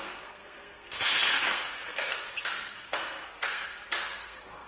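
Hammer blows on steel, about two a second, each ringing briefly, with one heavier blow about a second in.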